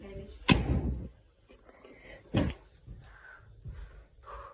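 Two sharp bangs: a loud one less than a second in and a second one about two and a half seconds in, with faint voice sounds between them.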